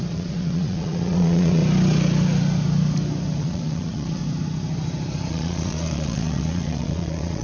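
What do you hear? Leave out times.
Road traffic.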